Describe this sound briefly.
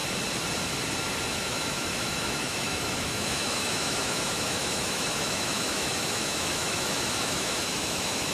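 F-22 Raptor's twin Pratt & Whitney F119 turbofan engines running steadily.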